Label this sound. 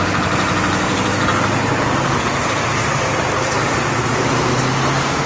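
car exhaust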